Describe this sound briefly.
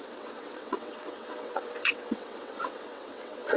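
A person chewing food with mouth smacks and scattered short clicks.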